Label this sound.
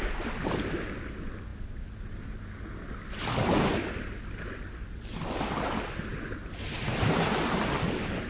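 ocean waves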